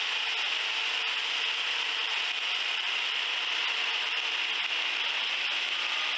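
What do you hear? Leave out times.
Homemade bandsaw sawmill cutting along a log: the band blade hisses steadily through the wood while the mill's gas engine runs under load. Loud and unbroken throughout.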